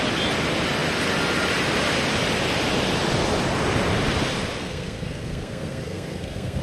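Sea surf breaking and washing up a sandy shore, a steady rushing noise, with wind buffeting the microphone. The sound turns quieter and duller about four and a half seconds in.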